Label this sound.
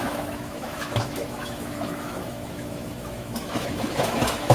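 water splashing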